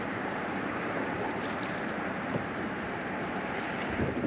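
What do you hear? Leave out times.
Steady rush of river current lapping and splashing around a kayak's hull as it moves through choppy water.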